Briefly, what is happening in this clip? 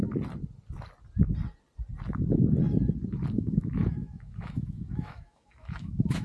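Wind buffeting the microphone in gusts.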